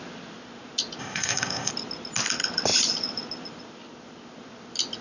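About half a dozen faint clicks of computer keys and mouse buttons being pressed, the sharpest about two seconds in and the last about four and a half seconds in.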